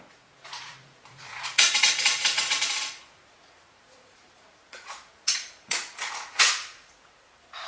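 Toy gun caps going off: a rapid crackle of small pops lasting about a second, then five or six separate sharp cracks a few tenths of a second apart. A steady hiss starts near the end.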